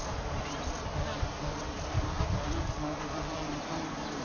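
Insects in the open air: a flying insect buzzing close by and others chirping in quick high pulses, with a few short low rumbles.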